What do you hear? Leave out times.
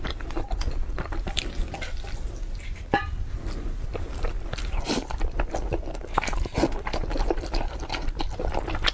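Close-miked eating sounds: chewing and mouth noises as noodles, rice and fish are eaten, a dense run of short clicks over a steady low hum.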